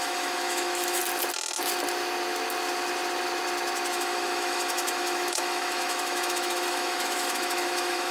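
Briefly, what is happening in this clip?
A steady, even hum with a few fixed pitches, broken by a handful of sharp single clicks.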